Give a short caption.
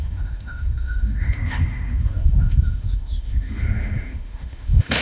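Sheep and goats bleating a few times over a steady low wind rumble on the microphone.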